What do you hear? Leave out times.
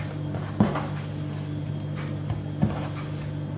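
A few soft knocks and thuds as hands twist and press braided dough strands onto a countertop, over a steady low hum.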